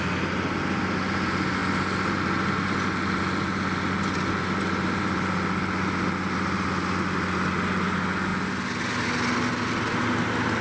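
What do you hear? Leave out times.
A farm tractor's diesel engine runs steadily.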